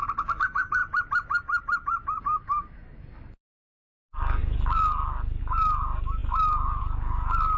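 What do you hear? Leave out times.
Zebra doves (perkutut) cooing.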